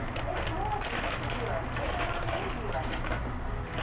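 A bird cooing in the background, repeated short calls over a low steady hum.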